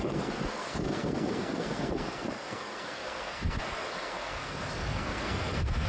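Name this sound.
wind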